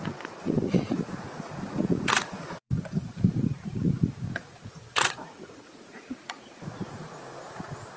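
Leopard feeding on a carcass, with irregular low tearing and chewing sounds that die down after about six seconds. Two short, sharp clicks come about two and five seconds in, and the sound cuts out briefly near three seconds.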